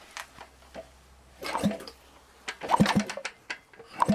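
Suzuki TS two-stroke motorcycle engine being kicked over during a spark check with the spark plug out: irregular clunks and a rushing sound, with the loudest knocks about three seconds and four seconds in.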